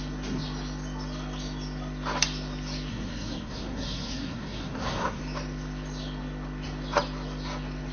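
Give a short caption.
Scattered light clicks and taps, about nine in all, from a steel tape measure and a marker handled against a thin sheet-metal can as holes are measured and marked, over a steady low hum.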